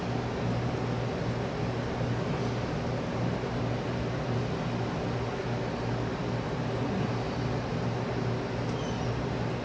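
A steady machine hum with a low droning tone and even background noise that does not change.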